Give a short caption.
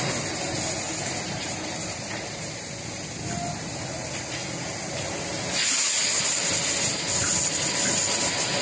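Concrete batching plant machinery running.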